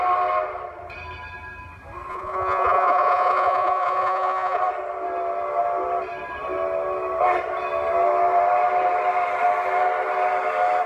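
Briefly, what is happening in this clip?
Steam locomotive whistle blowing a chord of several notes at once.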